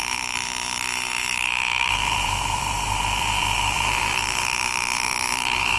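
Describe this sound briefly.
Engraving graver cutting bright-cut shading into the petals of a silver-overlaid copper rivet, heard as several stretches of cutting noise over a steady high tone and low hum.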